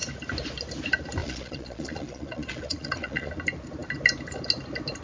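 Biogas bubbling out of a hose into a glass scrubber jar of liquid: faint, irregular small bubbling pops. It is the gas that built up while the valve at the tank was shut, now pushing through the scrubber.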